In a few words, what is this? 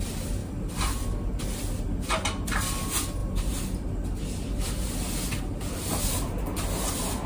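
mop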